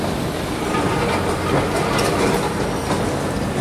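N700 shinkansen running past on the tracks below, a steady rushing rail noise, with a few short sharp knocks from the demolition site.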